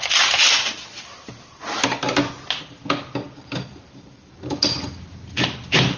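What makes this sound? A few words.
hammer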